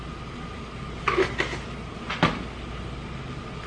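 Kitchen containers and utensils handled at the stove: a few light clicks about a second in and one sharper knock about two and a half seconds in, over a steady low background hum.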